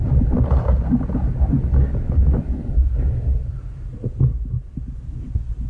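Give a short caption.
Wind buffeting and rubbing on a handheld phone's microphone, an uneven low rumble.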